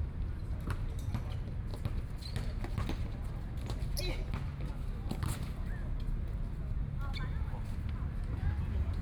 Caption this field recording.
sitting in the Park, Children's game sound, Playing basketball voice, Traffic Sound, Binaural recordings, Zoom H4n+ Soundman OKM II